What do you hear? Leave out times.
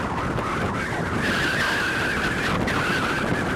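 Wind buffeting the microphone in a loud, steady rumble.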